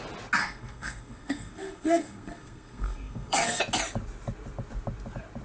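A person coughing: a short cough about half a second in and a louder double cough about three and a half seconds in.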